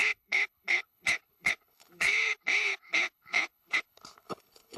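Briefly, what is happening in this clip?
Duck quacking in a mallard's pattern.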